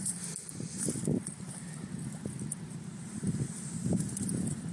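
Rustling and crackling of grass and brush being moved through, with scattered light clicks.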